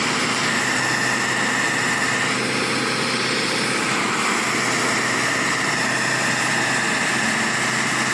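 Truck engines idling steadily, with no revving.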